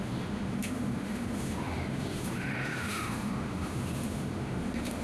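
Fingers mixing rice with chopped onion on a stainless-steel plate: soft squishing with a few light clicks of fingers against the steel.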